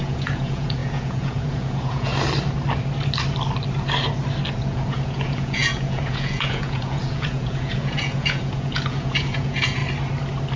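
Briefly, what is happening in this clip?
Close-up chewing of a mouthful of bakso noodles and meatballs, with scattered light clicks of a metal fork and spoon against a ceramic bowl. A steady low hum runs underneath.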